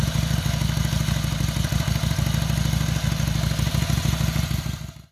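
Victoria V35 Bergmaster's 350 cc overhead-valve 64-degree V-twin engine idling with an even, rapid exhaust beat. It fades out about four and a half seconds in.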